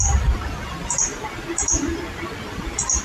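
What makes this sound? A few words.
computer mouse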